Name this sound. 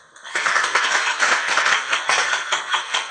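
rustling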